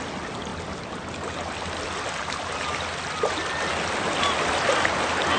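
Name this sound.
ocean waves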